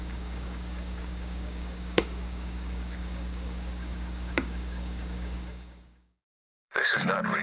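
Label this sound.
pencil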